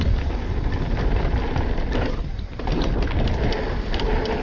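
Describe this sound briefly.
Downhill mountain bike riding fast down a dirt and gravel trail: steady tyre rumble and crunch with the bike rattling, and wind on the microphone. The noise drops away for a moment several times.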